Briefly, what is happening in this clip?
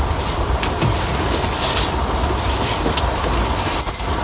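Wooden planks being handled and laid for a floor.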